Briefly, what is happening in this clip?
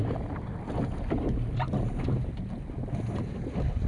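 Wind buffeting the microphone on a Sunfish sailboat under way, over the steady rush and slap of water along the hull, with a few brief knocks.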